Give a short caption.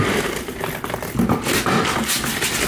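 Several dogs barking in short bursts, excited at feeding time, with the clatter of dry kibble being scooped and poured into food bowls.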